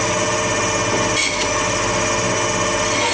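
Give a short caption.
Meat band saw running steadily as its blade cuts through meat and bone, with a handful of brief, sharper scrapes.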